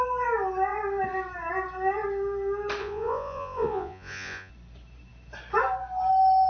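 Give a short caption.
Dog howling.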